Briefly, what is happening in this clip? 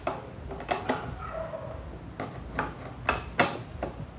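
Light irregular clicks and taps of a hand tool working the nuts on the metal hub of an Arno Fan 12 electric fan, about a dozen spread unevenly, as the nuts holding the front bracket are tightened.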